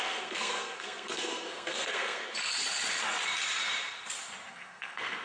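Domino-style chain reaction of small pieces toppling one after another on a hardwood floor: a dense, continuous clatter of light clicks and taps that thins out near the end.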